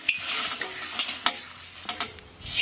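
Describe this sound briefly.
Dried red chillies and coriander seeds dry-roasting in a hot kadai, stirred and scraped with a flat metal spatula: a light sizzle with scattered clicks and scrapes of metal on the pan.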